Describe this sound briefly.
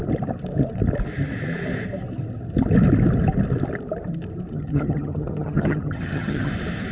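Scuba regulator breathing underwater: a short hiss on each inhale.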